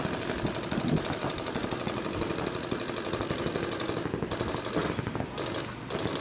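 Paintball markers firing in rapid, continuous streams, a fast rattle of shots with brief breaks about four, five and five and a half seconds in.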